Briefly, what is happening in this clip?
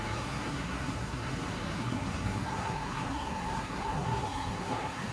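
Deep-sea trawler's machinery running with a loud, steady low rumble.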